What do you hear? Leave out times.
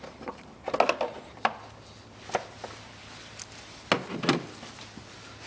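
Hard plastic upper timing-belt cover being handled and pressed into place on a Kia Rio engine: irregular clicks and knocks of plastic against the engine, in small clusters with pauses between.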